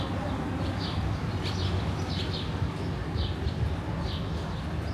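A small bird calling repeatedly: a short, slightly falling high note, a little more than once a second, over a steady low rumble.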